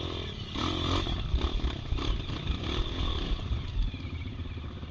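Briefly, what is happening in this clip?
Dirt bike engines revving up and down at low speed on a muddy, rocky trail climb, with frequent knocks and clatter from the bikes and stones.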